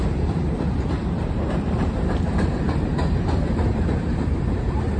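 Freight cars of a mixed freight train rolling across a steel girder railroad bridge: a steady rumble with scattered clacks from the wheels.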